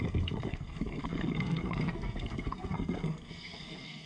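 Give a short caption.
Underwater sound of a scuba diver breathing through a regulator: exhaled bubbles rumbling and gurgling in irregular bursts.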